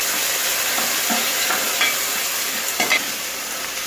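Tomatoes and onion masala sizzling steadily in hot mustard oil in a pressure cooker while a metal ladle stirs them, scraping and knocking against the pot a few times, loudest about two and three seconds in.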